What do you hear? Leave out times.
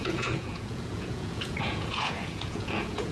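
A person chewing crispy breaded fried chicken nuggets, with irregular crunches and crackles of the breading. A few louder crunches stand out among them.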